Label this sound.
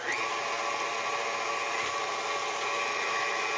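stand mixer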